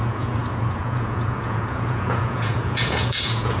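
Hairdressing scissors snipping through a mannequin head's wet hair: a few short, sharp metallic snips in the second half, the last one the loudest.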